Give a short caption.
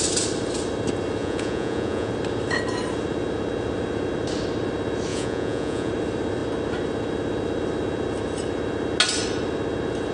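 Short metallic clinks and scrapes of steel frame pieces being handled and set down on a concrete floor, in a few brief clusters, over a steady mechanical hum.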